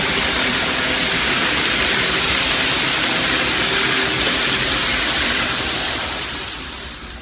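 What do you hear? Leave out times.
N-scale model trains running.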